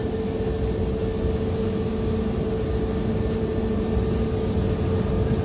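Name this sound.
police siren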